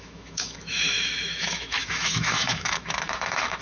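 Paper pages of a dot grid notebook insert being leafed through by hand: a run of soft rustles and quick light flicks of paper, starting after a short quiet moment with a single click.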